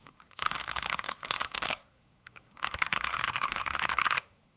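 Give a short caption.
Royal Kludge RK H81 gasket-mounted mechanical keyboard being typed on.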